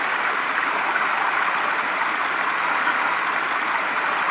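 Steady sound of flowing stream water, an even wash of noise with no breaks or rises.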